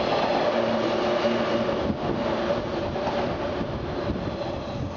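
JR East 183 series electric express train passing along the platform, its wheels and motors running with a steady tone under the rolling noise. The sound eases off near the end as the last cars go by.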